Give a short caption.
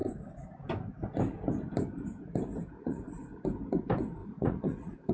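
Stylus tapping and scraping on the glass of an interactive whiteboard during handwriting.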